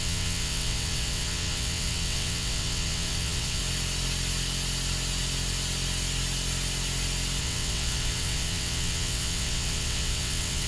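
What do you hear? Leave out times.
Compressed-air vacuum brake bleeder hissing steadily as it draws brake fluid through the caliper's bleed nipple, pulling only a little fluid through.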